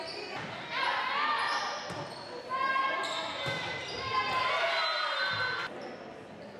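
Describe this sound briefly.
Volleyball game sounds in a gymnasium: players and spectators shouting and calling out, with the ball being struck several times, all echoing in the large hall.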